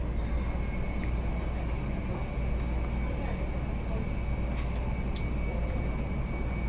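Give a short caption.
Metro Cammell electric multiple unit standing still, its onboard equipment giving a steady low hum.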